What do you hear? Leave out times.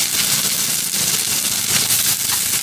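Oil sizzling steadily on a flat street-food griddle as a chopped egg mixture fries, with a spatula stirring and scraping it across the griddle.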